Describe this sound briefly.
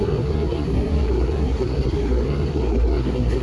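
Steady low rumbling background noise with no clear events, and a faint high-pitched whine held throughout.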